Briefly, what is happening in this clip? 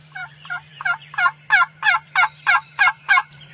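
Turkey yelping.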